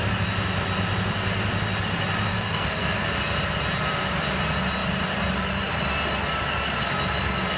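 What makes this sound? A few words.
excavator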